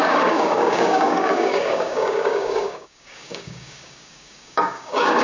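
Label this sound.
rolling ball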